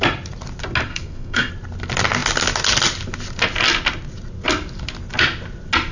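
A tarot deck being shuffled by hand: a run of sharp card snaps and taps at uneven spacing, with a denser burst of shuffling about two seconds in.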